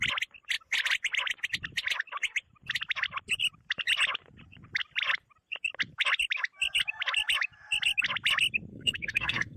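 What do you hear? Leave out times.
Common quail (batair) calling over and over in rapid runs of short notes with brief gaps between them. It is a hunting-cassette recording of the kind played as a lure to draw quail into nets.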